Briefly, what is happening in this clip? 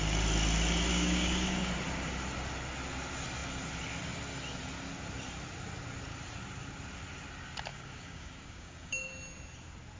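Diesel coach bus passing close by and pulling away.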